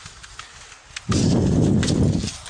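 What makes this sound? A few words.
wind noise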